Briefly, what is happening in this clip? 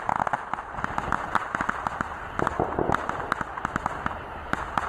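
Ground fountain firework hissing steadily as it sprays sparks.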